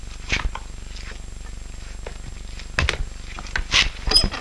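Handling noises as an injured man is lifted from a stretcher onto a bed: scattered rustles, scuffs and soft knocks, busiest and loudest about four seconds in, over the steady low hum of an old film soundtrack.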